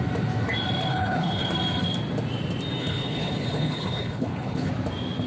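Light, irregular taps of a metal rod hammering a rubber patch onto the inner liner of a tubeless car tyre, to bed the patch down over a large hole. High squealing tones come and go over a steady low background rumble.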